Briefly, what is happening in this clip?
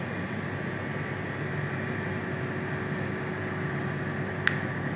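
Steady background hum of running machinery.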